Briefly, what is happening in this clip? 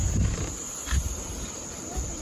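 Steady high-pitched drone of insects.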